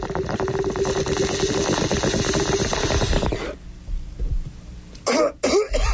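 A bong hit: water bubbling rapidly through a bong for about four seconds, over a steady hum. Near the end come coughing bursts.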